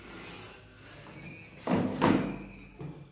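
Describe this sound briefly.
Workbench handling sounds: a pen scratching along a steel ruler on a foam wing.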